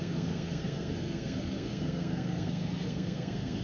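Diesel engine of a Hino RM280 coach pulling away on a dirt road, a steady low drone, with motor scooters passing close by.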